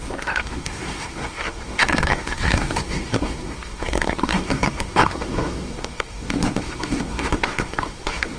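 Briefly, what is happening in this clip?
Handling noise of a wooden block and a battery box lid being held and shifted: scattered small clicks and rubs.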